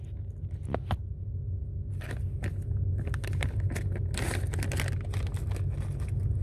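Plastic zip bag of insulated crimp connectors rustling, with crackles and small clicks as a hand digs one connector out. The crackling is thickest about four and a half seconds in, over a steady low hum.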